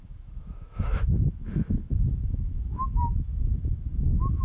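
Rough, uneven rumble of wind buffeting the camera microphone. Over it come two pairs of short whistled notes, one pair about three seconds in and one near the end.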